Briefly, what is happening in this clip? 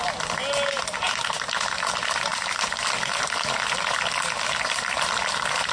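Crowd applauding steadily, a dense continuous patter of many hands, with voices mixed in.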